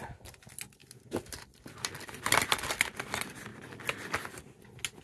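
Handling noise of a plastic zip pouch and the small toiletries in it being put back: irregular rustling, crinkling and light clicks, busiest around the middle.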